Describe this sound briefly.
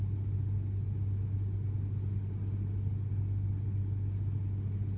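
Cabin drone of an ATR72-600's turboprop engines and propellers in the climb, heard from a seat beside the right propeller: a loud, steady low hum with a strong deep tone that holds constant throughout.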